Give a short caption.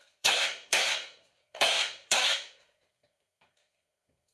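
Semi-automatic pistol fired at close range in quick pairs.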